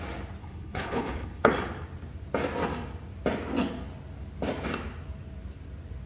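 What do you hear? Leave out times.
Cleaver cutting raw meat on a wooden cutting board.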